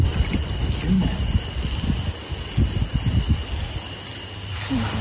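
Crickets chirping in a steady, even pulsing chorus, with irregular soft low thumps from walking through wet grass.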